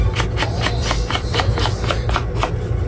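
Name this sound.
paper handling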